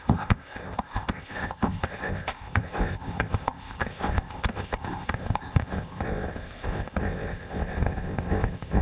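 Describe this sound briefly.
GoPro Hero 2 camera rocking on a loose strap mount at a sit-on-top kayak's bow, knocking quickly and irregularly so that it sounds like a small table-tennis game, as the kayak is paddled through surf. Underneath, water splashes around the hull and wind rushes on the microphone.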